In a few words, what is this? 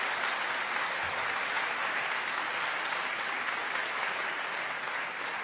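audience applause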